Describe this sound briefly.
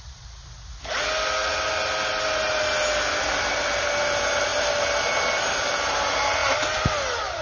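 Milwaukee M18 FUEL 14-inch cordless chainsaw cutting through fallen branches in three separate runs.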